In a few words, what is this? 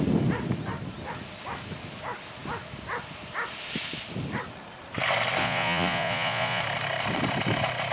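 paramotor engine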